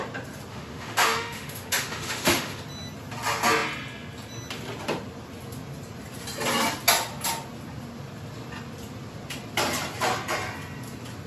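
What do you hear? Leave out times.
Steel dishes and utensils clinking and clattering as they are put away into a wall-cabinet dish rack, with knocks of the cabinet door, a couple of dozen separate clatters over a steady low background noise.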